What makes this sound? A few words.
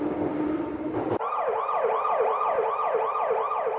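siren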